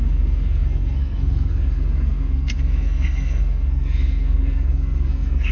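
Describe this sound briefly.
Steady low rumble of a car heard from inside the cabin, engine and road noise with an even hum.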